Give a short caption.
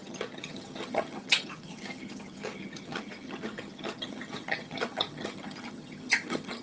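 A person biting into and chewing a mouthful of lettuce-wrapped plant-based burger close to the microphone: soft irregular wet mouth clicks throughout, with a few sharper clicks now and then.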